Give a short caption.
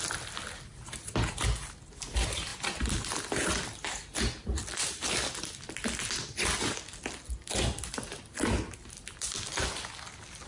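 Hands squishing, folding and stretching a large mass of glossy slime mixed with clay, making irregular sticky crackles, pops and soft thunks that come in clusters, with a few quieter pauses.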